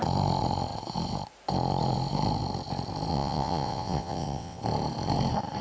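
A man imitating snoring into a handheld microphone: several long snores with a brief gap about one and a half seconds in.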